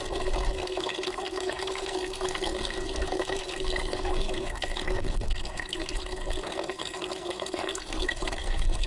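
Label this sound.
water tap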